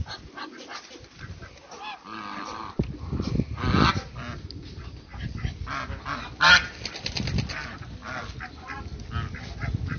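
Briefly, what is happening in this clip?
African geese honking, a series of loud calls from the flock.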